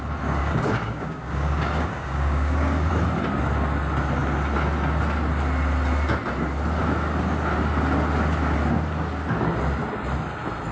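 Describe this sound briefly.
Wheel loader's diesel engine running steadily under load as the machine works through a rocky riverbed.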